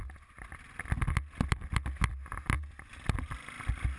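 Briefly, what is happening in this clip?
Arctic Cat 500 ATV's single-cylinder four-stroke engine running under throttle as the quad is ridden, its level rising and falling, with wind buffeting the body-mounted action camera's microphone.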